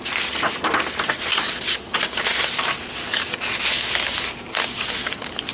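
Paper rustling and crinkling: a folded sheet of journaling paper being handled and tucked back into a junk journal, with pages being moved and smoothed, in many short irregular scratchy strokes.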